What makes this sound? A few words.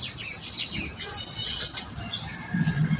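rooster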